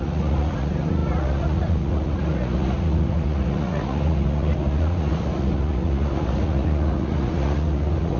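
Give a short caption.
A passenger launch's engines droning steadily under the rush of storm wind, rain and breaking waves against the hull.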